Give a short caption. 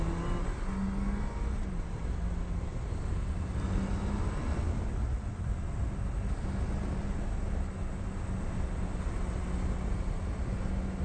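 Yamaha Fazer motorcycle engine under way.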